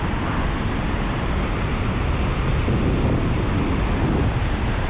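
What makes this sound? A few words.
wind and surf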